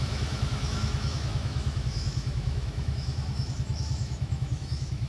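A motor engine running steadily nearby, a low pulsing drone that does not change, with faint short high chirps scattered over it.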